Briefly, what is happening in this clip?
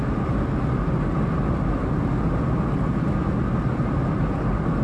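Car interior road noise while driving: a steady low rumble of engine and tyres heard inside the cabin.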